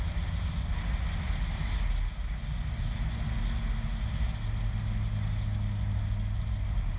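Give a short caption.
Car driving at road speed: a steady engine drone under road and wind noise.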